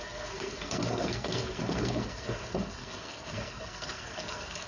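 Minced meat bubbling and sizzling in a pot, with potato cubes dropped in and a wooden spoon stirring. There is a cluster of louder knocks and splashes between about a half and two and a half seconds in.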